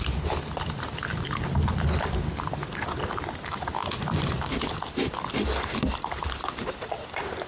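Two dogs eating from wooden bowls: wet chewing and licking, with many quick, irregular clicks of teeth and tongues against the wooden bowls.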